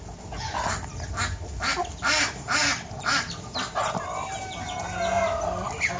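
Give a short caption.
Backyard poultry flock calling: chickens and a goose giving repeated short clucks and calls.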